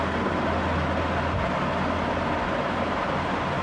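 Steady background rumble and hiss with a low hum that drops away about one and a half seconds in; no distinct clicks or handling sounds stand out.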